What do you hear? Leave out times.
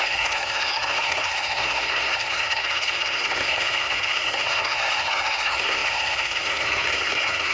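RC stadium truck's motor and drivetrain running under throttle, with tyre and road noise from the onboard camera.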